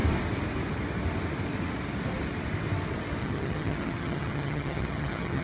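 Waterfall pouring into its rock plunge pool: a steady, even rush of falling water.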